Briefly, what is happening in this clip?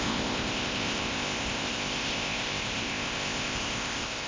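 A 700 series Nozomi Shinkansen running through the station at speed without stopping.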